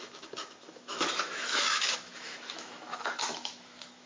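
Cardboard mailer box being opened by hand: the cardboard scrapes and rustles, loudest about a second in, with a couple of sharp clicks near four seconds.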